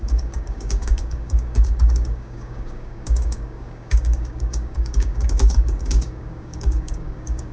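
Typing on a computer keyboard: runs of quick keystrokes with short pauses between them, each run carrying a dull low thud.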